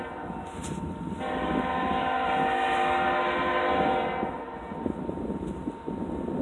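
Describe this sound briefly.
Freight locomotive air horn, distant, sounding the long-long-short-long grade-crossing signal; each blast is a chord of several steady tones. After the last long blast, unsteady low rumbling noise carries on.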